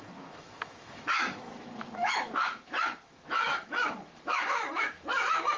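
Long-coated Chihuahua puppy barking in quick, high-pitched yaps, about a dozen of them, starting about a second in. A single sharp click comes just before the barking.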